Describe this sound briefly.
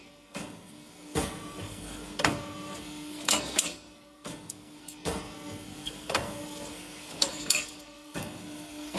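Hydraulic CNC tube punching machine punching holes in a steel tube.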